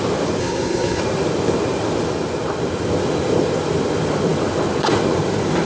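A man puffing quietly on a cigar: faint steady draw and breath noise, with one short pop about five seconds in.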